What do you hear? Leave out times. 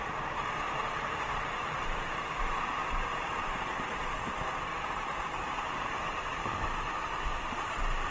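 Small electric motors of several battery-powered Thomas & Friends toy trains whirring steadily as they run laps around the track, with a few soft low bumps.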